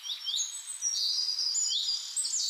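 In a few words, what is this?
songbird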